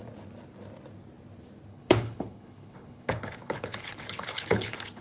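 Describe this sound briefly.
Metal spoon stirring flour into a runny yeast batter in a clear bowl.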